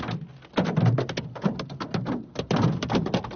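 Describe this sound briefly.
Hailstones hammering on a car's windshield and body, heard from inside the car: a dense, irregular clatter of sharp impacts.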